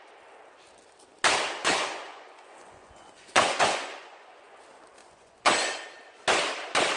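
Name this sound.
pistol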